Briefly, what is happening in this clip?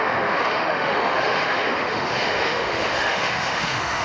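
Ryanair Boeing 737 jet engines running loudly as the airliner comes in to land and rolls out on the runway.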